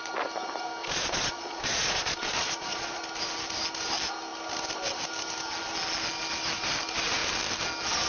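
A turning tool cutting a large wooden bowl blank spinning on a wood lathe: a scraping, hissing rasp that swells and fades with each pass of the tool, over the lathe's steady hum.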